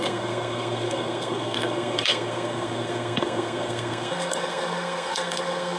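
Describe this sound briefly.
A few small, sharp clicks and taps of metal parts and tools being handled on a wooden workbench.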